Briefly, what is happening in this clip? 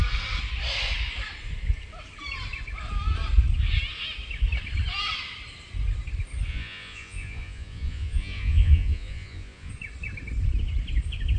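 Koalas screaming in a run of repeated, goat-like wailing cries, the calls made around mating.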